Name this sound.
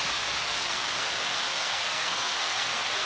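hiss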